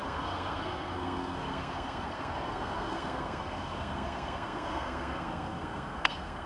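Road traffic crossing a highway overpass: a steady rumble of tyres and engines, with one sharp click about two-thirds of the way through.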